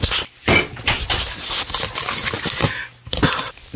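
Knocks and light clicking clatter of household items being handled on a kitchen counter, with one sharp knock under a second in and a short cluster of clicks near the end.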